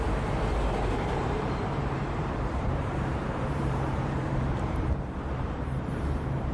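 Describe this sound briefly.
Steady city road traffic noise: car and bus engines running, with a low hum underneath.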